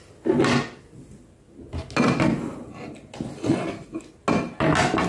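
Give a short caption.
Crockery handled on a table: a ceramic plate and bowl set down and shifted, giving a string of knocks and clatters.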